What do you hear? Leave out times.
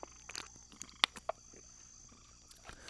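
Steady high-pitched insect chirring.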